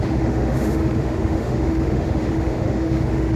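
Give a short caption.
Moored cargo ship's machinery running with a steady low drone and a constant humming tone, heard from on board.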